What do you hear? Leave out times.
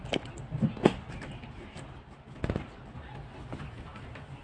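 A few faint, brief knocks and scuffs from a kitten wrestling with and biting a rubber sandal on a wooden floor.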